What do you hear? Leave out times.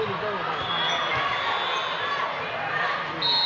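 Busy indoor volleyball hall: many overlapping voices from players and spectators, with volleyballs being hit and bouncing on the courts and short high-pitched sounds now and then, all echoing in a large room.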